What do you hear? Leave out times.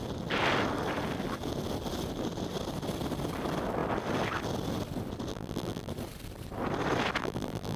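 Wind rushing over the microphone of a skier's body-mounted camera.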